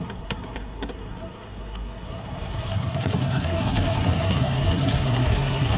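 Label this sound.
boat engine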